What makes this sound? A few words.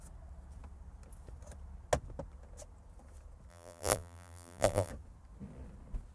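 plastic trim clips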